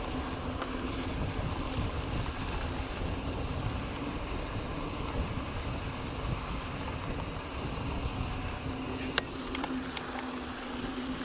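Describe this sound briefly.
Rolling noise of a 2021 Giant Trance X mountain bike riding a dirt trail: tyres rumbling over gravel and wind buffeting the handlebar-mounted camera microphone, with a steady low hum underneath.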